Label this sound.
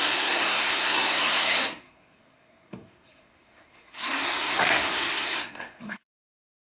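electric motor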